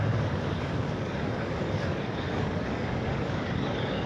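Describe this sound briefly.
Steady outdoor vehicle noise, most likely a fleet of motor scooters and motorcycles idling together, an even rumble with no clear rhythm or change.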